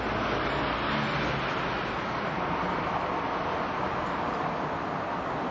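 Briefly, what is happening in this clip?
City street traffic.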